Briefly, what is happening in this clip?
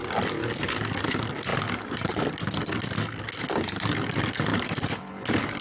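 Four Beyblade spinning tops spinning and colliding in a stadium: a continuous metallic rattle of the tops clashing and scraping against each other, with frequent sharp clicks from the hits.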